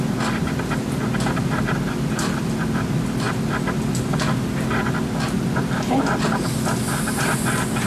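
Steady low hum with soft, irregular clicks and handling noise while a manual blood pressure cuff is slowly deflated. From about six and a half seconds in, a faint hiss of air comes out of the cuff's release valve as the cuff is let down.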